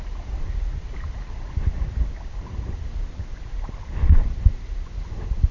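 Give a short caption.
Footsteps wading through shallow water along a reedy shore, each step a low thud, over a low wind rumble on the microphone.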